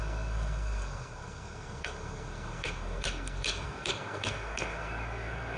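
Small hammer striking the top of a pointed wooden stake, driving it into garden soil: seven sharp knocks, one on its own and then six evenly spaced at about two and a half a second.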